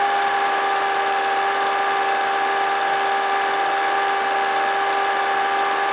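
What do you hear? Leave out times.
A small electric motor running with a steady, even whine.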